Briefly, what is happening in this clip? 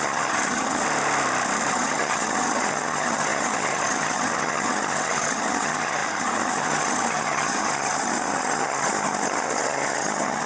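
Lawn-Boy 8233 mower's two-stroke engine running steadily, fitted with a defective solid-state ignition module.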